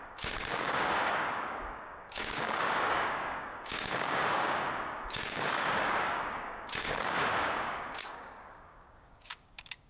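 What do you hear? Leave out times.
9mm Uzi submachine gun firing on full auto in about fourteen short bursts, each trailing off in an echo.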